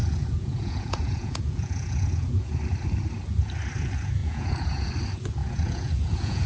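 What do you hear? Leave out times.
Red smoke Maine Coon purring very gently while asleep: a soft, steady low rumble, with a breathy hiss that swells with each breath.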